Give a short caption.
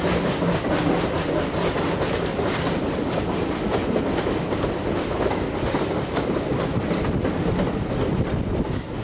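Steam tank locomotive passing close while working.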